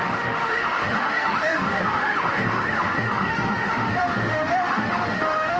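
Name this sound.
siren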